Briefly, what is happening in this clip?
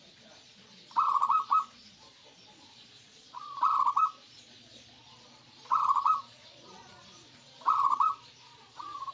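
Zebra dove (perkutut) singing.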